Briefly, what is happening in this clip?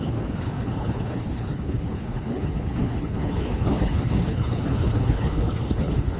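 NJ Transit multilevel coaches rolling past close by.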